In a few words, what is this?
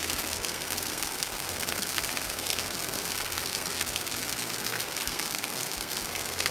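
rain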